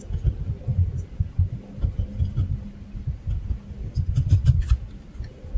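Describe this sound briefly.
Pencil sketching on paper: a quick, irregular run of short scratching strokes, each with a low thud.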